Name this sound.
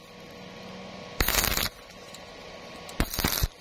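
welding arc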